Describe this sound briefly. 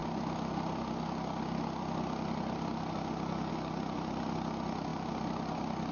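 Small gas engine of a homemade motorized sled running steadily at an even speed as the sled travels over snow.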